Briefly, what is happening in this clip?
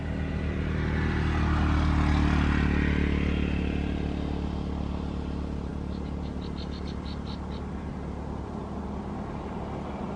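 A motor vehicle passing.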